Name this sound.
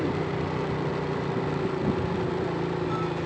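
engine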